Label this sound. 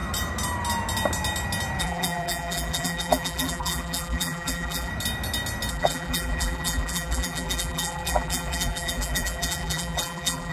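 steam whistle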